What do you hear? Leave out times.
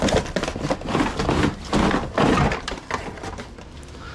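Cardboard box being handled and opened: irregular rustling and scraping of the flaps with a few sharper knocks as a heavy boxed string trimmer is worked out of it.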